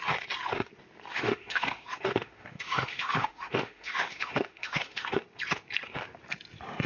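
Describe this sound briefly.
Eating sounds from biting and chewing a large purple star-shaped cake: a continual run of sharp mouth clicks throughout.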